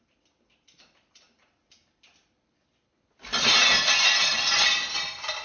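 A few light clinks of dishes in a dishwasher's lower rack, then, about three and a half seconds in, a sudden loud crash and clatter of dishes and cutlery spilling from the rack onto a tile floor, lasting about two and a half seconds.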